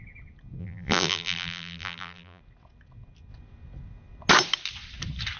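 Two suppressed rifle shots about three and a half seconds apart from a 6.5 Creedmoor fitted with an AB Suppressor Raptor 8 with a 3-inch reflex. Each is a sharp crack with a short echo trailing off.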